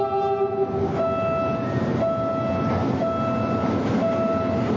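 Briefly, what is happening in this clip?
Philippine National Railways train sounding its multi-note horn several times.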